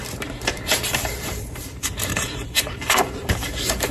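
Pages of a hardcover picture book being turned by hand: faint paper rustling and soft clicks, with one sharper page flick about three seconds in.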